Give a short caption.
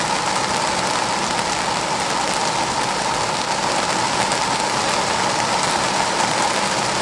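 Steady rain falling on a car's glass and roof, heard from inside the car, with fine drop ticks throughout.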